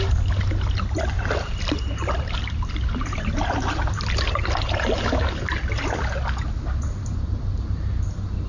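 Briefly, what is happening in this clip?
Kayak paddle strokes in river water: irregular splashes and water trickling off the paddle, over a low steady rumble.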